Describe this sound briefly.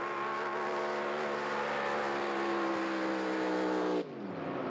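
Supercharged, fuel-injected alcohol drag boat engine running hard through a pass.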